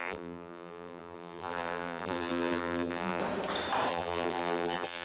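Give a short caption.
A table tennis rally.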